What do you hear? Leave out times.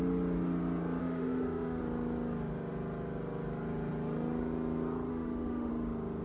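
Detroit Diesel 6-71 two-stroke diesel engine of a 1973 American LaFrance fire engine running on the move. It is first heard from outside beside the exhaust stack.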